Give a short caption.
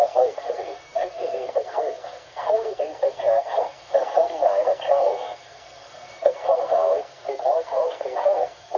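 An automated NOAA Weather Radio voice reading weather observations for towns, heard through the small speaker of a Midland weather alert radio. The sound is thin and narrow, and the voice speaks in phrases with short pauses between them.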